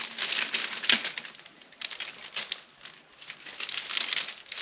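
Small clear plastic bag crinkling as it is handled and opened, in three bursts of rustling with a sharp crackle about a second in.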